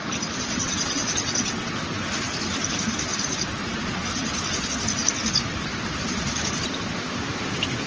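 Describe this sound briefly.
Hand-drill fire making.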